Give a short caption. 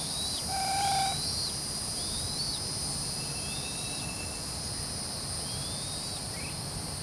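Outdoor wildlife sound: a steady high insect drone.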